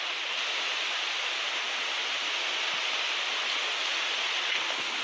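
Steady hiss of heavy rain falling, with a single sharp click about four and a half seconds in.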